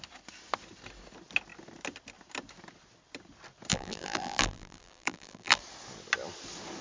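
Car stereo head unit's metal chassis being pulled out of a dashboard: scattered clicks, knocks and scraping of metal against plastic trim, with the loudest clunks about three and a half to four and a half seconds in.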